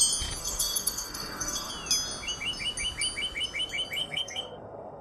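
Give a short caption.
Wind chimes ringing, many high metal tones overlapping.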